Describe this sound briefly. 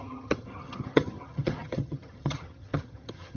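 Hands crumbling cold margarine into a flour crumb-topping mixture in a bowl.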